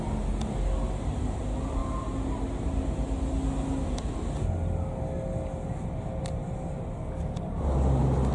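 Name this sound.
engine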